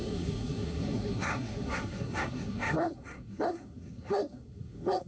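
Young black Newfoundland barking repeatedly at its owner, the attention-seeking kind called demand barking. Faint barks sound over wind and surf noise at first, then from about three seconds in come four loud, sharp barks at a quick, even pace.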